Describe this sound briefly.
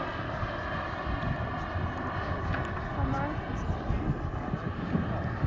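Jet turbine engine of a giant-scale radio-controlled F-15 Eagle model running in flight.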